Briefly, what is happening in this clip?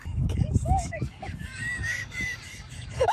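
Excited human voices: high-pitched cries and exclamations with no clear words.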